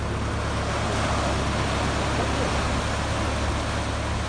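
Tractor engine running steadily while small waves wash up on the sand.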